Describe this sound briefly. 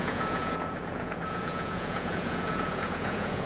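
Heavy dump truck's diesel engine running while its raised box dumps a load of rip-rap boulders.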